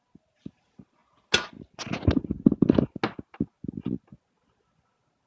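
Handling noise from plugging a cable into a small plastic Roku Express box on a desk. A few soft clicks are followed about one and a half seconds in by a busy run of short knocks, clicks and rattles lasting about three seconds.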